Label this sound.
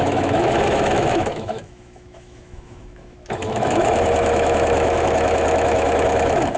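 sewing machine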